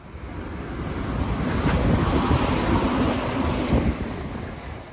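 Meitetsu electric train passing at speed: a rushing rumble that builds, holds through the middle and fades, with wind buffeting the microphone.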